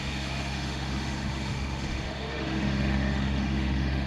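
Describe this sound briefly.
Vermeer 725 mini skid steer's engine running steadily, with a couple of brief swells in level.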